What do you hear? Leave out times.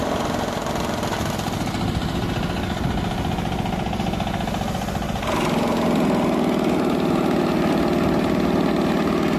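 DK Champion 12 HP mini tractor's diesel engine running steadily, driving a PTO-powered chaff cutter.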